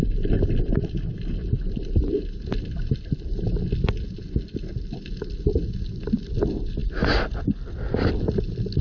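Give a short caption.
Muffled underwater noise picked up by an action camera in its housing while a diver handles a speargun: a constant low rumble scattered with small clicks and knocks.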